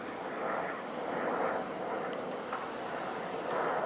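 Garaventa detachable chairlift running: a steady rushing whir that swells and fades every second or two.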